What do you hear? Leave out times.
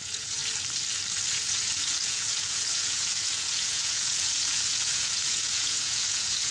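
Ginger-garlic paste frying in hot cooking oil in a kadai, a steady sizzle, stirred with a silicone spatula.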